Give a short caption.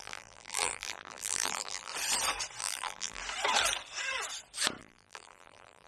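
Fishing reel being wound, its gears clicking and rattling in irregular spurts along with rod-handling noise.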